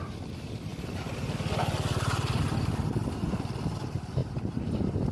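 Old cargo truck's engine idling with a steady low pulse, growing louder about two seconds in.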